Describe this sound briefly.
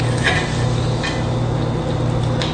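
Metal tongs clicking and scraping against the wire grate of a small charcoal grill as large shrimp are turned and lifted, in scattered sharp clicks. A steady low hum pulses evenly underneath.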